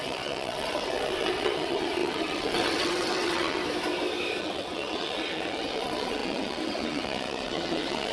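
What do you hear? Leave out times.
QY-100 copper wire granulator running under load: a loud, steady mechanical noise with a steady hum under it, as the wire is chopped and the granules shaken across the separating table.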